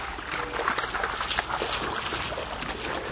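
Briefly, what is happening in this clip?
Bare feet splashing and sloshing through shallow, muddy floodwater, a dense run of small splashes.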